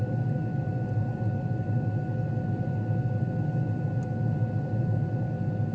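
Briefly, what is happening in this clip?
Steady engine drone of a Boeing 777 in flight heard from the cabin: a low rumble with a constant high whine of engine tones above it, unchanging throughout.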